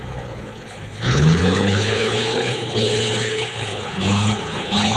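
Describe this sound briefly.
Off-road 4x4 jeep engines revving over and over, the pitch rising and falling as they are driven under load through deep mud.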